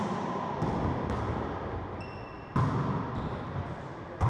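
A rubber wallyball being struck by hands and rebounding, a series of sharp smacks. The loudest come near three seconds and near the end, each ringing on in the echo of the enclosed racquetball court. A brief high squeak comes a little past two seconds.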